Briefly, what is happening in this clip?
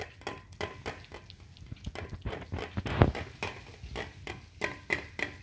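Two kittens eating soft food from a steel plate.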